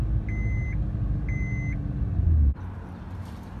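Honda Pilot V6 idling with a loud exhaust leak from a split exhaust flex pipe, heard from inside the cabin. A high dashboard warning chime beeps twice over it, a second apart. The engine sound stops abruptly about two and a half seconds in, leaving quieter background.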